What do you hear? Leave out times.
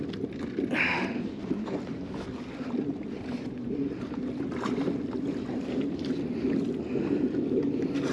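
Steady water noise around a kayak, with wind on the microphone, as water slaps against the hull.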